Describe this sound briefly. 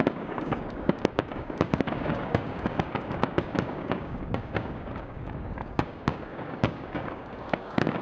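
Aerial firework shells bursting in rapid succession: a dense, unbroken string of sharp bangs and pops.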